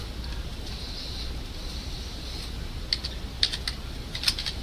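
Computer keyboard typing: a scatter of faint keystroke clicks from a little past halfway, over a faint steady hiss.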